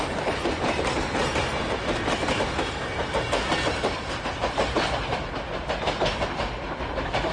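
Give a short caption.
Freight train of hopper wagons rolling past close by, a continuous clatter of steel wheels over the rail joints.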